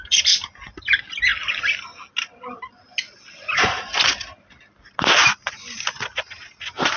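Budgerigars giving short, scratchy chirps and squawks at irregular intervals, mixed with a few louder knocks and rattles.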